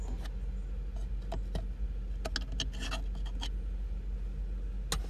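Scattered clicks and rustles of a phone being handled, a hand and sleeve brushing against the microphone, with a cluster of taps about two to three seconds in, over a steady low hum.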